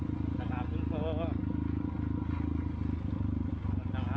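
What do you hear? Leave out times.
Motorcycle engine running steadily under way at an even speed.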